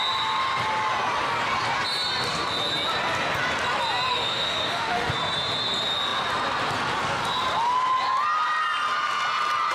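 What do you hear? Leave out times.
Busy indoor volleyball tournament hall: players and spectators shouting and cheering over a constant crowd din, with volleyballs being struck and bouncing on the courts, all echoing in the large hall.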